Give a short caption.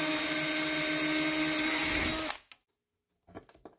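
Power drill running in bursts.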